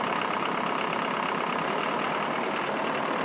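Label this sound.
tractor engine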